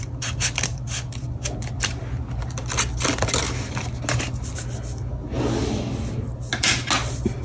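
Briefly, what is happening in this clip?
Paper banknotes and paper savings envelopes rustling and crinkling as they are handled and folded, with many small ticks and taps.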